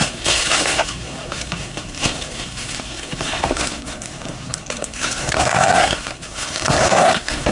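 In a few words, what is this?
bubble wrap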